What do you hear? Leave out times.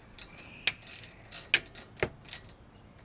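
Irregular metallic clicks and clinks as bolts are threaded by hand into a car's front brake caliper, with a few sharper knocks of metal on metal.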